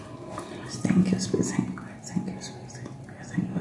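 A woman's voice murmuring very quietly, far below her normal talking level, in short broken snatches.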